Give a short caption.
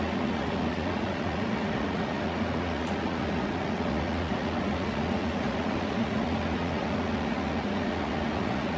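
Wall-mounted cellar cooling unit and its fan running with a steady hum.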